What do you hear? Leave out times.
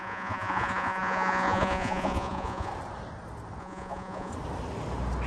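A car driving past.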